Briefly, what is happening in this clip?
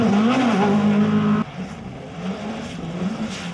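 Rally cars driven hard through a corner one after another, among them a Mitsubishi Lancer Evolution and a Peugeot 106.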